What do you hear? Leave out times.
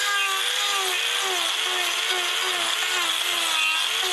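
Angle grinder with a wood-carving disc cutting into a log. The motor's whine rises and dips as the disc bites and eases off.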